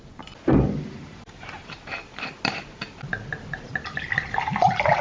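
Homemade rosé wine poured from a bottle into a glass tumbler, the glass filling through the second half. A single low thump comes just under a second in.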